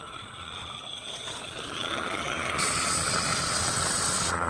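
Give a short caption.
PM Research steam whistle on a Roundhouse Sammy 45 mm live-steam locomotive, blown over a steady hiss.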